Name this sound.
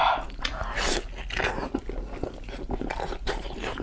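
chewing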